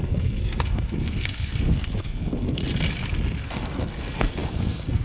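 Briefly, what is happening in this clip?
Bike descending a rough forest trail: a continuous rumble of tyres rolling over the dirt, with many short knocks and rattles from the bike jolting over bumps, and wind buffeting the microphone.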